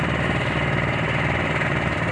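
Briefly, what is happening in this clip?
Small sailboat's outboard motor running steadily at low speed.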